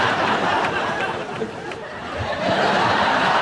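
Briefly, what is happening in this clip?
Studio audience laughing.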